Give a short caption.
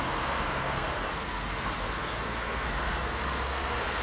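Road traffic: cars passing one after another on a suburban road, their tyre and engine noise swelling and fading in turn.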